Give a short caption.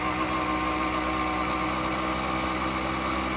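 Honda MB50's 49cc two-stroke single-cylinder engine running under way.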